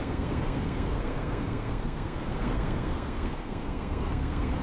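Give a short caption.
Wind noise on the helmet microphone over the steady running of a Suzuki Gixxer 250's single-cylinder engine on the move.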